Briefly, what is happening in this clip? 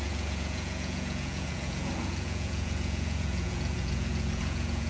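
Austin-Healey 100/6's 2.6-litre straight-six engine idling steadily.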